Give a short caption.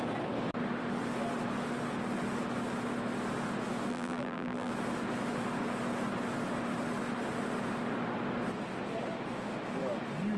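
Steady noise of a car factory floor.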